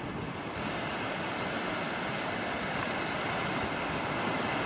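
Steady wind noise on the microphone mixed with the wash of small waves breaking along the beach.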